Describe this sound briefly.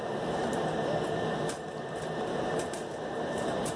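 Dog biting and mouthing at the bars of a wire crate.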